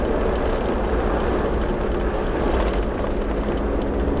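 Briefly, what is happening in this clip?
Steady engine and tyre noise of a vehicle driving along a paved highway, with a few light ticks.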